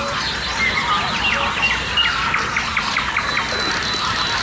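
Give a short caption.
Mixed chorus of wetland birds calling over a flooded river marsh, many voices overlapping, with honking calls among them.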